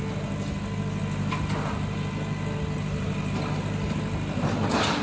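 JCB backhoe loader's diesel engine running steadily, with a louder crash about four and a half seconds in as the bucket breaks into a shop front.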